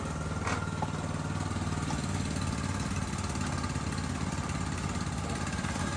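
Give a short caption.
Snowblower engine running steadily at idle.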